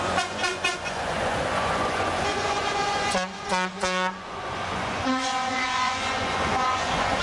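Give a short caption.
Trucks passing in a convoy with their engines running, sounding air horns in repeated blasts.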